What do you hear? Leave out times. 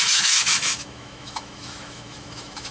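Hand sanding of a dried Durabond 20 joint-compound patch around a wall outlet.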